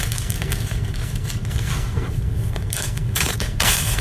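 Soft plastic rustling and crinkling as a trading card is handled with a clear plastic card sleeve, with a few sharper crinkles and a click about three to four seconds in.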